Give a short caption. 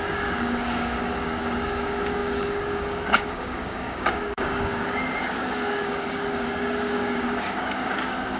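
Volvo crawler excavator's diesel engine running steadily as the bucket digs into a rock face, with a few sharp knocks of steel on rock.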